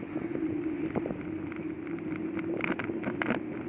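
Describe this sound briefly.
Steady motor hum from a small wheeled vehicle moving across tiles, with frequent irregular clacks and knocks as it rolls.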